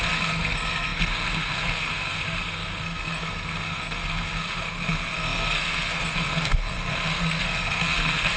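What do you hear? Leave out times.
Motorcycle engine running at a steady riding pace, with wind rushing over the camera's microphone.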